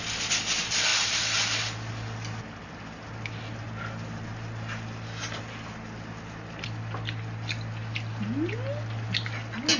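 Hamburg steak patties and shimeji mushrooms simmering in sauce in a frying pan. A loud crackling hiss fills the first two seconds as the foil cover comes off, then quieter bubbling and light clicks of chopsticks against the pan over a steady low hum. A short hummed "mm-hm" of tasting comes near the end.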